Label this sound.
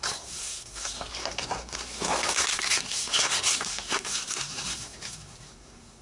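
paper pages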